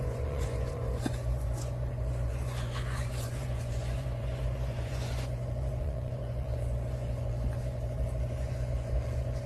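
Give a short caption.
Steady low mechanical hum with a constant drone, over a few faint knife taps and scrapes on a wooden cutting board as a fish fillet is trimmed.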